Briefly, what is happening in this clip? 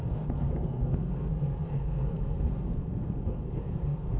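Steady wind rumble on the microphone of a camera mounted on a moving road bike, mixed with the hum of the tyres rolling on a rough country lane.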